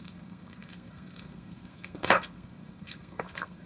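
Hardcover picture book being opened and its pages handled: soft paper rustles and small clicks, with one louder page rustle about one and a half seconds in.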